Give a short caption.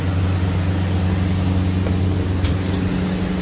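A steady low mechanical hum.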